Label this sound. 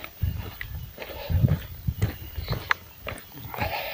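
footsteps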